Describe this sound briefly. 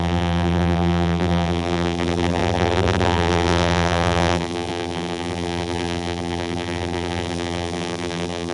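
Vermeer stand-on mini skid steer's engine running steadily as the tracked loader scoops and dumps gravel.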